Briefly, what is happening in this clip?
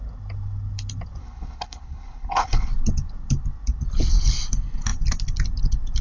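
Laptop keyboard being typed on.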